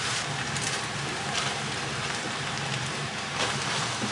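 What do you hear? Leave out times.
Diced chicken breast and green peppers sizzling in a hot frying pan as they are stir-fried.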